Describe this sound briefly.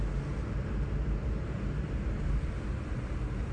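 Steady low rumble of a car driving, with engine and tyre noise on a damp road heard from inside the cabin.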